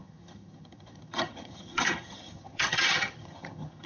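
Scissors cutting and scraping through the packing tape on a cardboard box seam: a few short, scratchy strokes, the loudest about two and three seconds in.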